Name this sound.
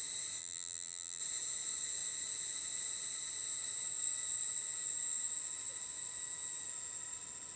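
cicada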